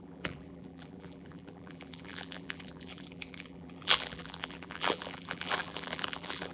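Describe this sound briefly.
Foil trading-card pack wrapper crinkling and tearing open by hand.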